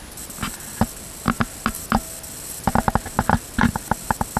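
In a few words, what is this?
handling noise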